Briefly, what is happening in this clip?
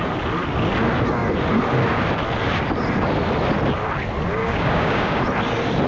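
Jet ski running under way: a loud, steady engine drone under a dense rushing noise.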